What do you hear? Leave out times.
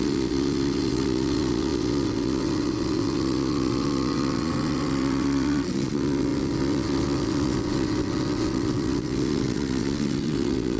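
Kawasaki KLX250SF's single-cylinder four-stroke engine through a Muzzy aftermarket exhaust, running under way at road speed on gravel. The engine note holds steady, dipping and recovering in pitch a few times as the throttle and gears change.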